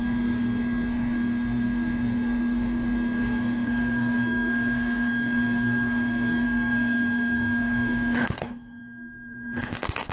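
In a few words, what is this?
welder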